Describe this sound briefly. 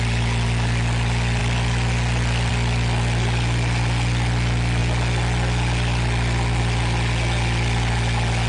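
Swaraj 963 FE tractor's three-cylinder diesel engine running loud and steady at one held speed, labouring under heavy load as it pulls two harrows, with black smoke pouring from the exhaust.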